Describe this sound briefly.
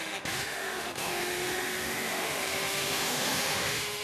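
A 5th-gen Camaro SS V8 exhaust at hard throttle during a highway pull.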